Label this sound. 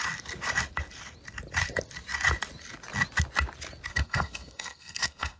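scraping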